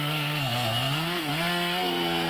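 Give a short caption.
Two-stroke chainsaw cutting through a tree trunk, the engine pitch rising and sagging as the chain works in the wood.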